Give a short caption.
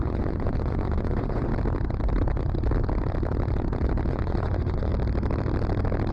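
Motorcycle riding along a rough road: steady engine and road rumble mixed with wind rush on the microphone.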